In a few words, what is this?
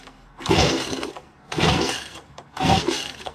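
recoil starter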